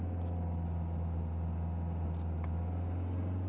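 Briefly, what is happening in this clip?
Car keys jangling and clicking in the ignition.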